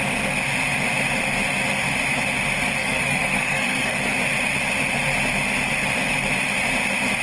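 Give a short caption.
Single-engine propeller plane's engine and propeller droning steadily in cruise, heard from a camera mounted outside the fuselage beside the cowling.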